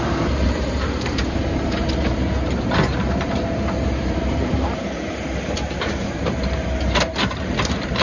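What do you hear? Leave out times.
Komatsu PC78US excavator's diesel engine running steadily under a steady whine, while its bucket works over a steel dump-truck bed.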